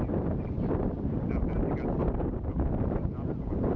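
Wind buffeting the microphone: a steady, loud low rumble of noise.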